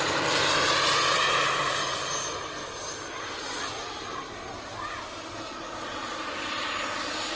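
Turbine-powered SA-315B Lama scale model helicopter flying past: a steady high turbine whine over the rotor noise. It is loudest about a second in as it passes close, then eases off as it moves away.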